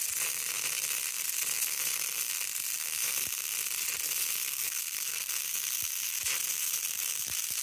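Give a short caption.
MIG welding arc crackling and sizzling steadily as a continuous bead is laid on steel, with a steady electrical hum beneath.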